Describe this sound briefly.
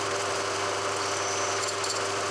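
A machine running steadily with a constant, unchanging hum and a steady tone, like an electric motor under even load.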